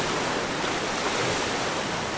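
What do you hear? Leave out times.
Steady outdoor rushing noise of wind and harbour water, with uneven low buffeting from wind on the microphone.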